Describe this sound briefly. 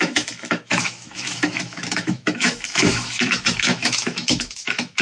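Ice in a chest-freezer ice bath being broken up by hand: irregular knocks and cracks of tool on ice.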